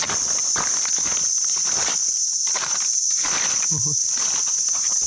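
Loud, steady, high-pitched drone of insects in the forest, broken by a brief gap near the end. Under it, dry leaves and soil rustle and scrape as the ground is poked and cleared while searching for mushrooms.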